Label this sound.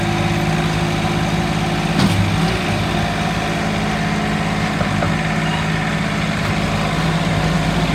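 skid steer engine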